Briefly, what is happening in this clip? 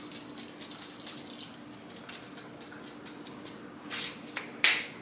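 Halloween sprinkles rattling in a small shaker jar as they are shaken out over whipped cream, in a string of light, irregular ticks.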